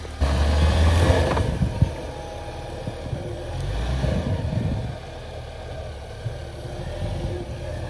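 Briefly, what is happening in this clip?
A vehicle engine running steadily with a low drone.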